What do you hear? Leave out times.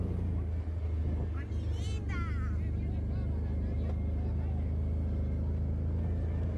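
ATV (quad bike) engine running steadily, with a low, even drone heard from aboard the machine.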